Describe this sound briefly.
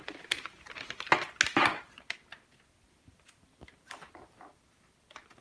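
A clear plastic icing bag rustling and crinkling, with light clicks and taps of hard plastic cups, as crushed Orbeez are poured into the bag.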